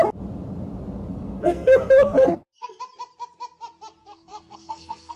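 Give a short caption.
Two loud bursts of laughter.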